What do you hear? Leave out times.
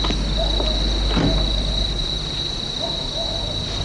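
Night insect chorus, crickets giving a steady high trill, with a few faint clicks.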